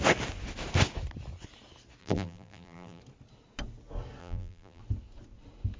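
Rustling and a series of knocks and thumps from a phone being handled and covered, loudest in a quick cluster at the start, then single thumps about once a second.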